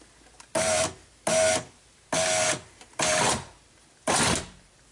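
Power window motor in a 2005 Chrysler Town & Country's driver's door, newly fitted with a replacement regulator, whining in five short bursts of about half a second each as the switch is tapped. The regulator is being inched up to engage the window glass.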